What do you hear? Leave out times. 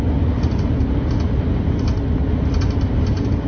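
Road noise inside the cab of a moving Mercedes-based motorhome.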